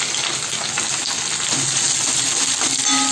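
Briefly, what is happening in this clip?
Chopped shallots sizzling in hot sesame oil with tempering spices in a kadai.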